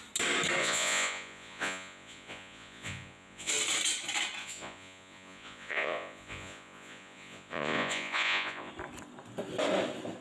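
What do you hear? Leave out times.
Kitchen clatter.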